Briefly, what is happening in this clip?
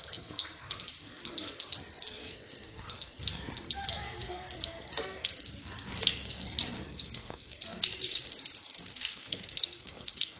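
Light rain pattering and water dripping on wet concrete, a steady dense patter throughout, with a faint voice in the background now and then.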